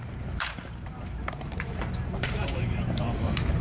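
Wooden baseball bat striking a pitched ball in batting practice: one sharp, loud crack about half a second in, followed by a few much fainter knocks.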